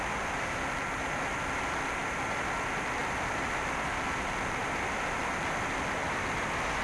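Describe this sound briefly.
Bixler 2 RC plane's brushless electric motor (NTM 35-30A 1400kv) and propeller running at steady throttle, heard from the onboard camera.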